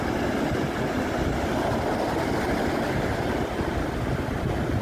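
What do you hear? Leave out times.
Sea surf breaking and washing up on the shore in slow swells, with wind rumbling on the microphone.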